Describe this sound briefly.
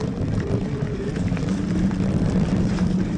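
Lectric Xpeak fat-tyre e-bike ridden on a dirt trail: the 750 W hub motor's steady hum under rough tyre-on-trail and wind noise.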